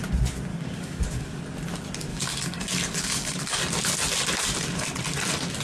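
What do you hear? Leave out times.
Panini football cards and packs being handled by hand. There are a few light clicks.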